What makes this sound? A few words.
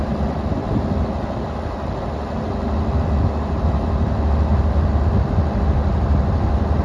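tractor engine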